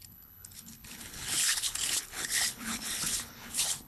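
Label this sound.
ice scoop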